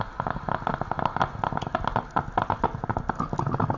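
Stovetop coffee pot boiling: a fast, irregular run of bubbling pops and gurgles as the coffee comes to the boil.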